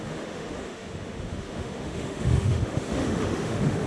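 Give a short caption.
Sea waves surging and washing against a breakwater of concrete blocks and rocks, with wind buffeting the microphone in irregular gusts.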